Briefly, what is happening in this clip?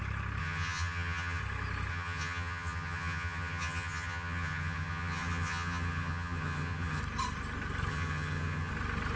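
Powertrac 445 tractor's three-cylinder diesel engine running steadily as the tractor drives closer, growing gradually louder.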